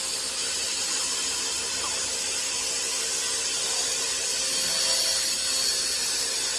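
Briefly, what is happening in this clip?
CA 1530 CNC wood lathe running steadily.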